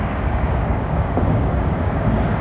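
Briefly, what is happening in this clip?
Steady road noise of a moving car heard from inside the cabin.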